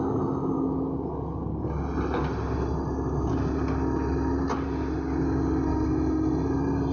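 LiuGong crawler excavator running steadily as it swings and digs, with a steady engine and hydraulic hum and three sharp clanks partway through.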